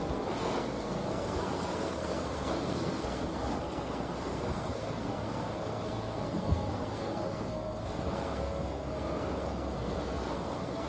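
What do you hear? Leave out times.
Heavy rain hammering on a moving car's roof and windshield, heard from inside the cabin over steady tyre and road noise.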